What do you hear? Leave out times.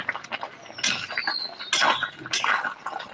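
Metal spatula scraping and clinking against a metal kadai while stirring a thick chicken curry.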